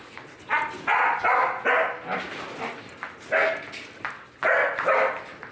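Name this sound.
dog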